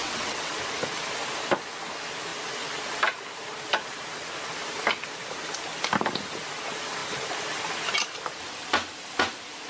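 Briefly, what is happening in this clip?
Steady rushing of flowing water.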